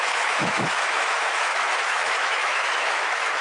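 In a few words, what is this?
audience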